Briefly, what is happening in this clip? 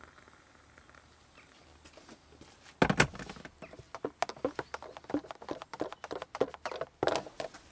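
Hot water poured from a kettle into a mug, a soft running hiss.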